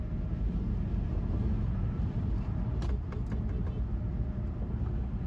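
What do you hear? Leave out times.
Steady road and wind noise inside a car driving at expressway speed.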